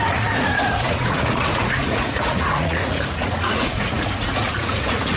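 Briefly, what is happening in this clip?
A group of pigs eating together at a trough: a steady mass of chewing and slurping.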